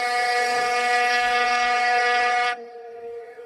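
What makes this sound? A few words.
train horn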